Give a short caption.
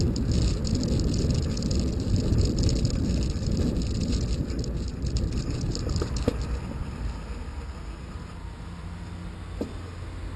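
Onboard sound of a bicycle ride on wet tarmac: a steady rush of wind and tyre noise, with the bike or its camera mount rattling rapidly over the road surface.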